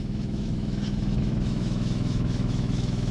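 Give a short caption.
Pressure washer running: a steady motor drone under the hiss of a high-pressure water jet spraying onto the steel track plates and track frame of a crawler dozer.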